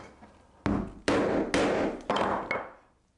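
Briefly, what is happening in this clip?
Hammer blows on a wooden block, driving M5 T-nuts into the wooden base panel of a speaker cabinet.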